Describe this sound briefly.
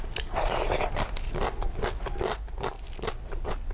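A person eating snail curry with rice and raw salad, close to the microphone: chewing and crunching.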